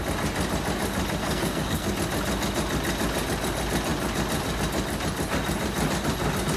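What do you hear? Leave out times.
Belt-driven millstone grinder and its overhead belt wheels running while grinding corn, a loud, steady, rapid mechanical clatter.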